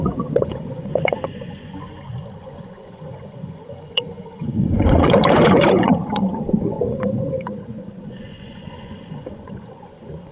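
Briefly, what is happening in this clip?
Scuba diver breathing through a regulator underwater.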